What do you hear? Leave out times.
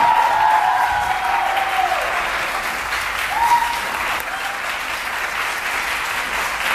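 A roomful of people applauding, the clapping starting abruptly just after the speech ends and going on steadily.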